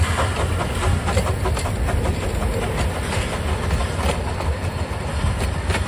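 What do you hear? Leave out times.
A small-gauge live-steam train, locomotive number 13 with its passenger cars, rolling past and pulling away.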